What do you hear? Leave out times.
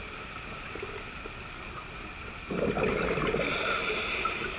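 Scuba diver breathing underwater through a regulator.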